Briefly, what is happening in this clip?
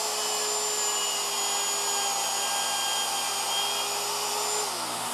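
A router running and taking a very light cut across a wooden sanding drum: a loud, steady motor whine with cutting noise.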